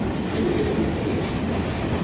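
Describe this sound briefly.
Kansas City Southern freight train's cars rolling past at close range (gondolas, a covered hopper and boxcars): a steady loud rumble of steel wheels on rail with scattered clicks and clanks.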